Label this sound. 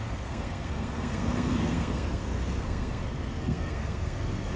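outdoor ambience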